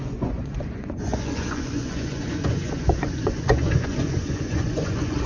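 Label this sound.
stand mixer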